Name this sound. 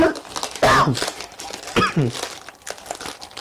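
packaging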